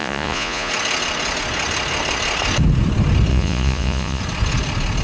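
Utility trucks moving on a snowy street: steady engine and road noise. About three seconds in it changes abruptly to a closer, louder low rumble of a bucket truck's engine running.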